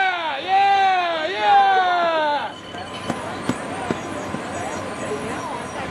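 A loud shouted voice cheering a runner on with drawn-out "up" calls for about three seconds, then quieter crowd chatter with a few sharp clicks.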